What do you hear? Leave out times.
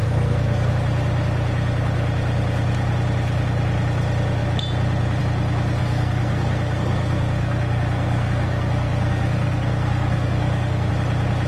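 Mini excavator's diesel engine idling steadily.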